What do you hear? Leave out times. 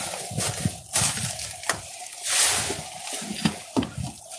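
Long-handled applicator scraping and dabbing thick waterproofing coating onto the shed's panels, with repeated knocks and scrapes as it is worked in and out of a plastic bucket.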